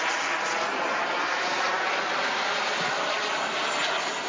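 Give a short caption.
Model jet turbine engine (Jets Munt Merlin M90) of a scale F-16 running.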